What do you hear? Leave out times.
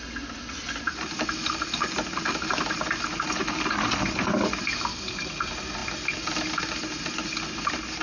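Drip coffee maker brewing, with soft liquid sounds.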